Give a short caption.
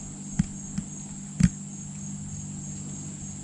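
Steady high-pitched chorus of insects such as crickets, with a few short sharp clicks and snaps scattered through it.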